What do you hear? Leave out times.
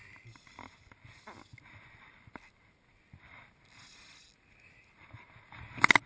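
Handling noises in a small open boat: gear rustling and shifting.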